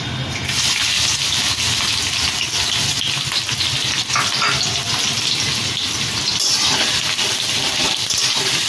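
Sliced onions sizzling in hot oil in a kadai, the hiss jumping up about a second in as they hit the oil and then holding steady, with a spatula stirring through them now and then.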